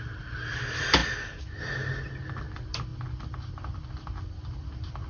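A pen writing on a thin stick, faint scratching strokes as letters are written, with a sharp click about a second in and lighter ticks later.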